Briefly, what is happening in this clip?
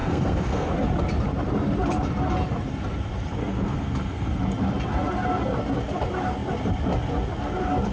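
Railway carriage running along the line: a steady rumble of wheels on rail, with occasional clacks from the rail joints.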